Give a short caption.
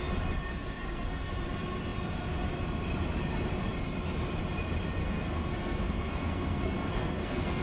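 Double-stack intermodal freight cars rolling past at speed: a loud, steady rumble of steel wheels on rail, with a thin high whine held over it throughout.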